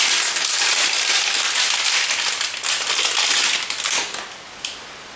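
Plastic wrapper of a ration cracker packet crinkling as it is handled, for about four seconds, then it stops.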